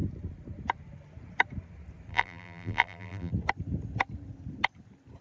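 Kitchen knife chopping on a cutting board in a steady rhythm, about three cuts every two seconds.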